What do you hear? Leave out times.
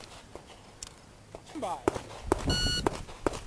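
Springfield XD(M) pistol fired rapidly in quick pairs of shots on a practical-shooting stage, with short pauses as the shooter moves between positions.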